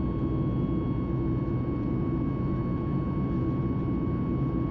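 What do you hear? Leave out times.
Cabin noise of a Boeing 737 MAX 8 climbing out, heard inside the cabin: the steady drone of its CFM LEAP-1B engines at climb power, with a steady high whine over a deep rumble.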